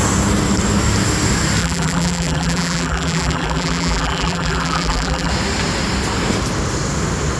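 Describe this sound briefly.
Steady low hum of city road traffic.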